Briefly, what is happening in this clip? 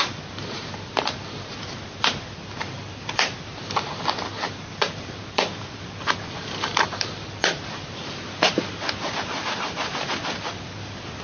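Small steel screwdriver bits clicking onto a magnetic wristband one at a time: about a dozen sharp, irregularly spaced clicks.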